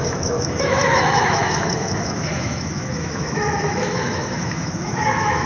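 Crickets chirping faintly in a fast, even pulse, over low background noise. Faint indistinct sounds swell about half a second in and again near the end.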